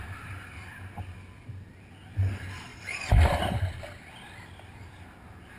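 Radio-controlled cars' motors whining, rising and falling as they run around the track. One loud thump comes about three seconds in.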